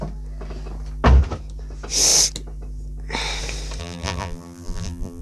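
Plastic Stickbot figures being handled on a desktop: one sharp knock about a second in, then brief rustling and scuffing as they are picked up, with a few faint clicks.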